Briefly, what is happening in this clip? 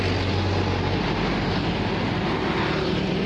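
Roadside traffic: motorbike engines running and passing.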